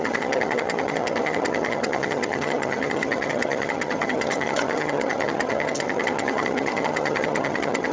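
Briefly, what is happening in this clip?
A 1-inch-scale 0-4-0 live-steam switcher running along the track with a steady, rapid clatter.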